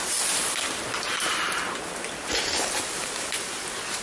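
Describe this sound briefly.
Irregular clicks, scrapes and rustles of objects being handled at close range.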